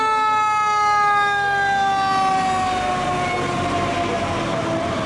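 Pierce Velocity fire engine's siren sounding one long tone that glides slowly down in pitch as the truck passes and pulls away, over the low rumble of its engine.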